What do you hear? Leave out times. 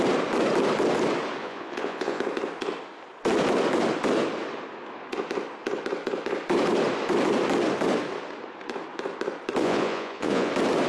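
Prestigious Pyrotechnics 'Convulsion' multi-shot firework going off: a run of loud shots and bursts, many coming as quick clusters of rapid pops, with only short lulls between volleys.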